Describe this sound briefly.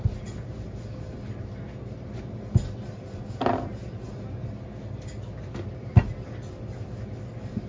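Wooden rolling pin rolling out a potato-stuffed paratha on a granite countertop: soft rubbing of the pin over the floured dough, with about ten sharp knocks spread through. A steady low hum runs underneath.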